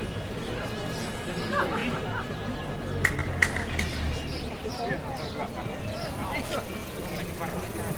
Torinranta, Oulu, Finland - Friday evening at the waterfront, Oulu
During warm summer evenings people like to gather around at the waterfront next to the market square of Oulu. Zoom H5, default X/Y module
Manner-Suomi, Suomi, 12 June 2020